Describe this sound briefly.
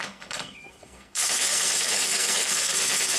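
Central Pneumatic half-inch air impact wrench hammering steadily on a wheel lug nut in reverse at its highest setting.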